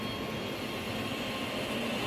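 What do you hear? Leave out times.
Steady rushing background noise of a large hall, with faint steady hums running through it.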